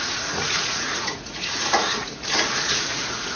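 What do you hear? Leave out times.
Water running from a hand-held bath sprayer and splashing over a soapy dog and into a grooming tub, a steady hiss with a few brief knocks.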